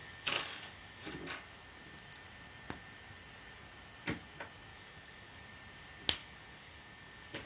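K'nex plastic rods and connectors being handled and snapped together by hand: a series of sharp, separate plastic clicks, about seven of them, the loudest about two-thirds of the way through, with a short rustle of handling about half a second in.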